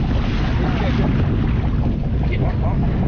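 Wind buffeting the microphone over water splashing and rushing along a boat's hull around a sailfish held by the bill at the boat's side. The noise is steady, with no sharp knocks or shots.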